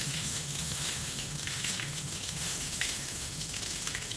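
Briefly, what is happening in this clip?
Water jet from a garden hose spraying against a rough plastered wall and splashing onto wet floor tiles: a steady hiss with constant spatter.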